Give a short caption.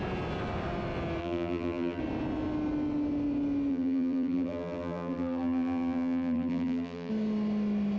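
Yamaha R6 sportbike's inline-four engine pulling and easing off.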